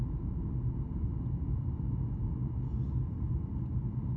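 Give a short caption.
Steady cabin noise inside a Boeing 737-800 descending on approach with flaps extended: a constant low rumble of airflow and engines, with a faint steady whine above it.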